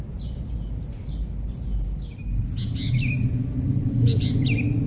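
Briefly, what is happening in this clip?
Dawn chorus of small birds chirping with many short repeated calls, over a steady high-pitched hiss.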